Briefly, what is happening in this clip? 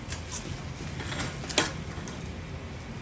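Straps of an Achilles splint being pulled and fastened around a foot and leg: soft rustling with scattered sharp clicks.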